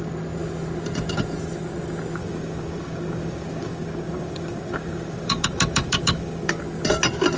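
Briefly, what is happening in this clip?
A steady mechanical hum at one pitch.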